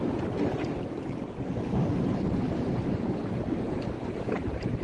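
Water sloshing and surging in a narrow gap between concrete blocks, with wind on the microphone.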